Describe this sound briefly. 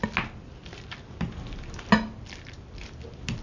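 Utensils and chopsticks clinking and scraping against a glass bowl as curry and rice are stirred together, in scattered irregular taps with a few sharper clinks.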